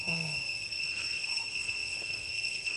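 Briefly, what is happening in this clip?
Steady high-pitched drone of forest insects, several unbroken tones at once.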